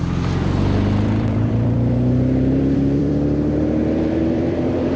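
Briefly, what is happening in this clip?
Audi RS6 C5's 4.2-litre twin-turbo V8 running under load.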